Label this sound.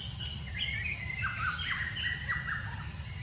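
bird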